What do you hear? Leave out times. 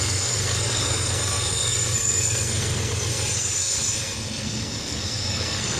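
Loaded coal hopper cars rolling by, their steel wheels squealing in thin high tones and clacking over rail joints.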